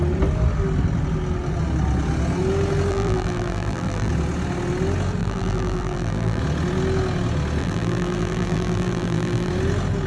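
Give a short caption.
Excavator engine running, with a tone that wavers in pitch, as the screening bucket works.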